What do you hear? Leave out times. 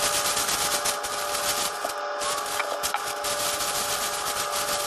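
A plastic bag over a hand rubbing and scrunching through hair as dye is worked in, with scattered small clicks.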